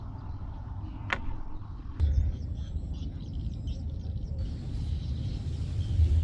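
Wind rumbling on the microphone by open water, with faint birds chirping, and one sharp knock about one and a half seconds in.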